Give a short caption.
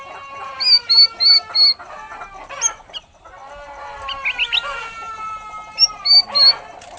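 Cucak rawis bulbul singing.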